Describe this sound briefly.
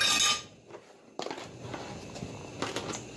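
Plastic measuring cup scooping brown sugar from a plastic canister and knocking against it and a stainless-steel mixing bowl.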